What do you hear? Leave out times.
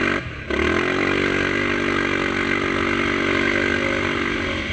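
Yamaha Grizzly 700 ATV's single-cylinder four-stroke engine running through an HMF aftermarket exhaust, heard from on board while riding.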